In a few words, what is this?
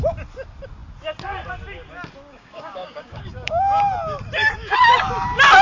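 voices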